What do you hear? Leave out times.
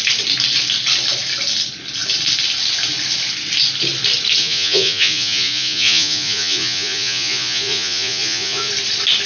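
Water running steadily from a gooseneck tap into a bathroom sink, with a few sharp clicks scattered through it.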